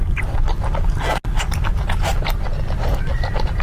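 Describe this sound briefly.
Close-miked slurping and chewing of wide, slippery flat noodles in sauce: wet mouth clicks and smacks.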